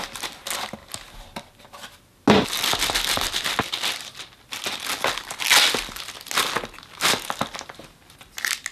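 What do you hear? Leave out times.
Clear plastic bag crinkling and rustling as it is pulled open and off a laptop power adapter and its cord, in irregular bursts.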